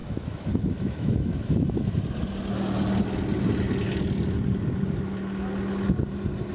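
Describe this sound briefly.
Vintage cars passing slowly one after another, engines running with road and tyre noise.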